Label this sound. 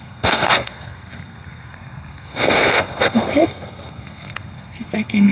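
tube cutter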